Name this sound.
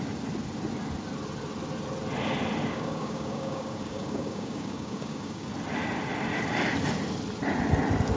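breathing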